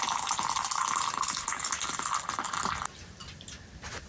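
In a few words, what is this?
pouring coffee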